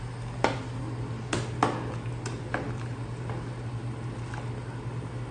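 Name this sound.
ladle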